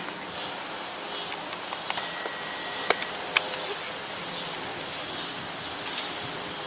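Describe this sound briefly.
Insects chirring in a steady, high, evenly pulsing chorus.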